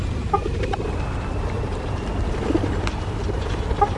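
A few short, faint bird calls over a steady low background rumble.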